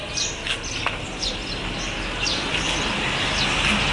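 Small birds chirping, short high falling chirps repeated every half second or so, over a steady outdoor hiss that grows louder near the end, with a single click about a second in.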